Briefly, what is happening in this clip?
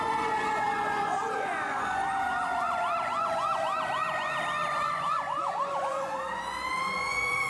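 Fire truck sirens on several responding apparatus: long wails that sweep up and slowly fall away.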